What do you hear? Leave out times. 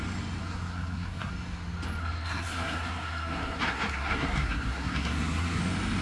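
Diesel engines of heavy construction machines running under load.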